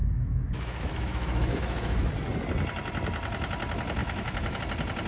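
John Deere tractor engine running, with rapid, even pulses in its sound.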